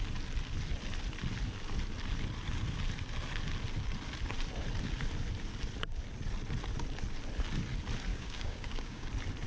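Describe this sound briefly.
Mountain bike tyres rolling over a gravel fire road with a steady crackle, and wind rumbling on the handlebar-mounted microphone.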